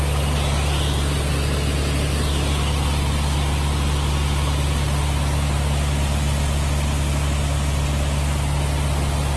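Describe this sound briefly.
A Cessna 150's Continental O-200 four-cylinder engine and propeller drone steadily and loudly, heard from inside the cockpit on approach to land.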